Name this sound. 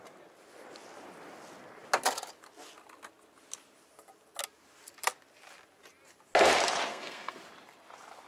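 shotgun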